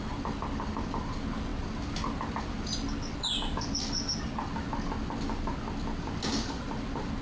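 Colored pencil scratching on paper in quick short strokes, several a second, in runs, over a steady low hum. A brief high chirp sounds about three seconds in.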